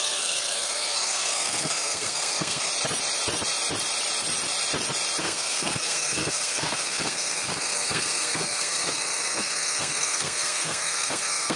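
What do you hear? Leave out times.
Angle grinder fitted with an old tile-cutting disc, running steadily as it grinds the teeth of a bandsaw blade.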